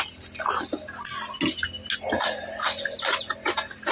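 Close-up chewing of a mouthful of noodles: small wet clicks and smacks of the mouth, several a second and unevenly spaced.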